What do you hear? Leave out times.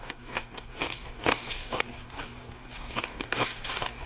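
Close-miked crunching and chewing of a mouthful of purple crushed ice, dense sharp crackles one after another, with a metal spoon scraping and scooping in a steel bowl. A steady low hum runs underneath.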